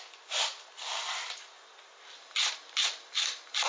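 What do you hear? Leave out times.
Tap water running over green onions being rinsed.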